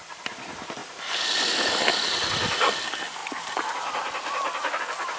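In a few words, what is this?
dog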